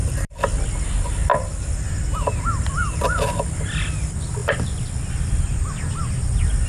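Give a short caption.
Kitchen knife chopping onion on a wooden cutting board: irregular knocks of the blade striking the board.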